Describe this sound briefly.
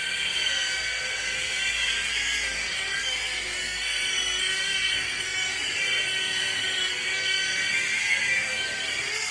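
Corded electric rotary polisher buffing a boat hull.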